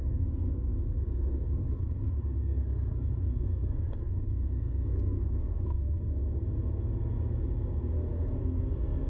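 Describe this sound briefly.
Porsche 964's air-cooled flat-six engine pulling hard on track, heard from inside the cabin as a loud, steady drone over heavy low rumble. Its pitch climbs and drops several times as the car accelerates and shifts.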